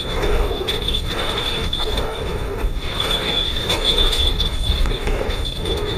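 Spinning fishing reel being cranked while a hooked fish is reeled in, a soft swelling-and-fading whirr repeating with each turn. A steady high-pitched whine runs through it.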